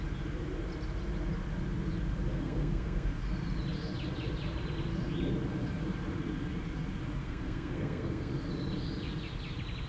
friedhof, binaural, listen with headphones! - friedhof, binaural
binaural, listen with headphones, friedhof niederlinxweiler, st.wendel cemetary, cemetiero, saarland, vögel, auto